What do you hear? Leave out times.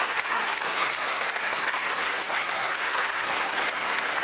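Audience applauding steadily, the clapping holding at an even level without letting up.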